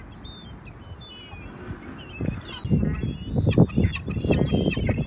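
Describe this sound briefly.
A flock of gulls calling, many short overlapping calls throughout.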